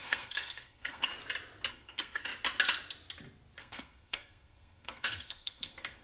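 Hand ratchet and socket working bolts in the bottom end of a Chrysler 413 V8 block: a run of irregular metallic clicks and clinks, loudest about two and a half seconds in and again near the end.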